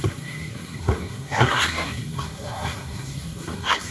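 A basketball being dribbled on a grassy yard: three sharp bounces in the first two seconds, with scuffing footsteps, and a player's voice near the end.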